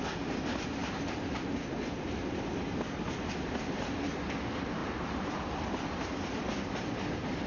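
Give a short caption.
Freight train wagons rolling past at speed, a steady rumble with rapid clickety-clack of wheels over rail joints and points.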